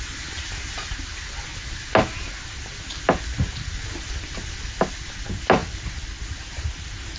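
Tableware clicking and tapping on a wooden table as people eat: a few sharp clicks over a faint background, the loudest about two seconds in and again three and a half seconds later.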